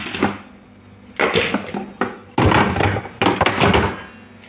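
Clattering knocks and clicks of things being handled and set down, in four or five quick clusters with short quiet gaps between them.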